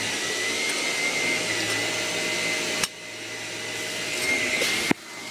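Vacuum cleaner running steadily with a thin high whine. Twice the sound drops away suddenly with a click and swells back up.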